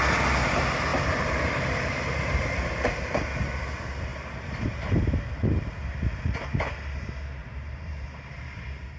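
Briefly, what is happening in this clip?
Diesel railcar running past with a steady low engine rumble and the hiss of wheels on rail.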